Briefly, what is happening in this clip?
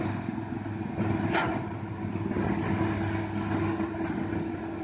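Komatsu PC200 hydraulic excavator's diesel engine running steadily as the bucket digs, with clatters and knocks of soil and rock against the bucket.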